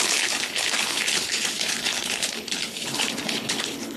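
Thin clear plastic bag crinkling as it is handled and tipped to shake dark brown sugar into a glass bowl, loudest in the first second or so and then softer.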